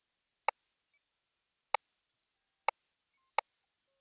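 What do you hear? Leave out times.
Sharp single clicks from a GE Voluson ultrasound machine's control panel as the measurement calipers are set on the fetal head.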